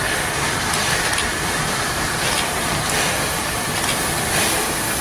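FS Class 625 steam locomotive hauling a vintage passenger train slowly into a station: a steady rushing noise with a faint high tone and scattered, irregular clicks and knocks from the wheels on the track.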